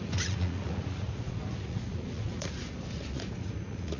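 Steady low hum of a subway car standing in a station, with a few brief clicks and rustles close to the microphone, the sharpest about two and a half seconds in.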